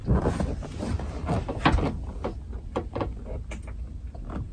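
Scattered light clicks and knocks from hands working at the open live well hatch of a bass boat, with a faint low rumble underneath.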